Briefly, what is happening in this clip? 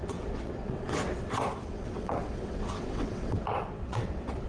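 Kitchen knife slicing shallots and lemongrass on a wooden cutting board.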